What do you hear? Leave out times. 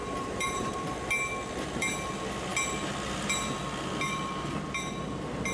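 Ex-Southern Pacific EMD SW900 diesel switcher pulling a coach past, its engine rumbling steadily.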